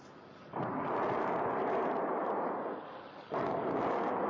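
Two explosions about three seconds apart. Each is a sudden blast followed by about two seconds of rumble that dies away.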